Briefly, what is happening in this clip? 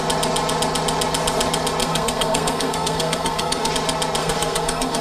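Experimental noise soundtrack: a steady, machine-like drone with a fast even pulse and a low hum, slowly fading.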